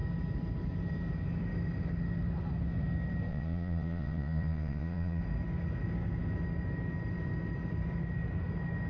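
Helicopter in flight heard from inside its cabin: a loud, steady drone of engine and rotor with several constant high whine tones over it.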